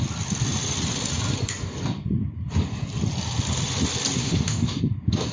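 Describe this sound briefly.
Motor-driven knitting machine carriage clattering along the needle bed, pulled by a DC motor under joystick control.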